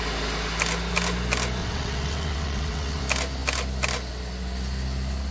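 Camera shutter firing in two quick bursts of three clicks each, about two seconds apart, over a steady low hum.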